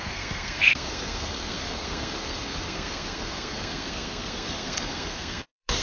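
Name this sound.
waterfall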